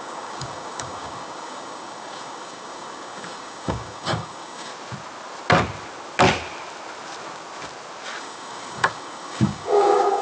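Sparse, irregular knocks of wood being struck as the top logs of a log-cabin wall are worked on, the two loudest about a second apart near the middle. A brief pitched sound follows near the end.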